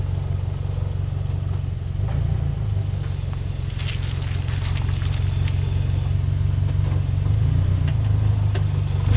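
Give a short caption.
Toyota seven-seat SUV's engine running slowly with a steady low hum as its tyres roll over asphalt and crushed fruit.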